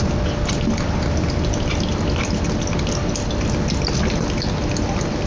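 Thin stream of water from a kitchen tap trickling into a stainless steel sink. Irregular small drips and splashes come through, busiest between about a half and four and a half seconds in, as a cat paws at the stream.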